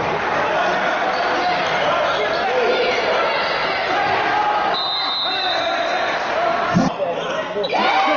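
Live basketball game sound in a gym: crowd voices and shouts over a ball bouncing on the hardwood floor. A referee's whistle sounds once, held for about a second around the middle. The sound changes abruptly about three-quarters of the way through.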